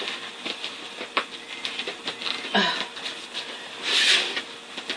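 Vinyl seat cover rustling and crinkling as it is pulled back off the seat foam by hand, with scattered light clicks and taps and a louder rustle about three and a half seconds in.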